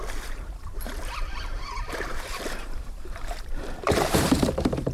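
Hooked red drum (redfish) thrashing and splashing at the water's surface beside a kayak, with the biggest splash about four seconds in.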